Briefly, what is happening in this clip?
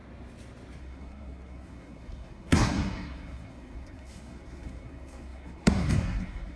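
Three thuds of a person being thrown and slapping down onto tatami mats in aikido breakfalls, each ringing on in a large hall.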